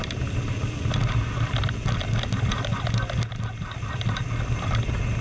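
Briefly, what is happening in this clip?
Wind rushing over the microphone and tyre rumble on a loose dirt-and-gravel trail as a mountain bike descends at speed. Many small knocks and rattles from the bike run through it.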